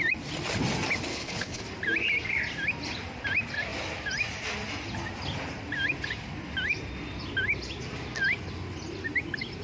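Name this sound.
francolin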